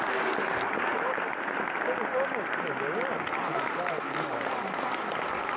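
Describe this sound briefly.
Theatre audience applauding steadily, many hands clapping without a break, with some voices mixed in among the clapping.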